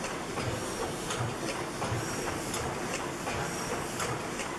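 Snow-Holly Works Worthington 600-horsepower reciprocating natural gas engine running, a steady mechanical clatter with regular beats, mixed with the hiss of cooling water pouring from a pipe into a funnel.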